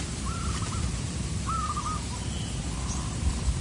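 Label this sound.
zebra dove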